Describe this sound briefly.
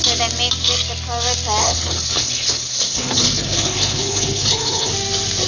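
Red curry paste and quail meat frying in hot oil in a wok, sizzling steadily. A metal spatula stirs and scrapes through it, clicking sharply against the pan many times.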